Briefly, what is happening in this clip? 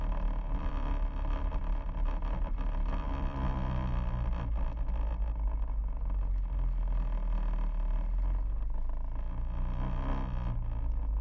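Quad bike engine running under way, its revs rising and falling several times with the throttle.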